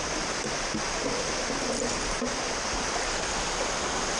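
Steady rush of a small creek running over rocks, with a few light knocks about a second and two seconds in.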